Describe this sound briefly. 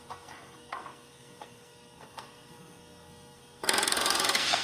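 Pneumatic rivet gun with a flush rivet set driving flush rivets into a sheet-metal patch against a bucking bar.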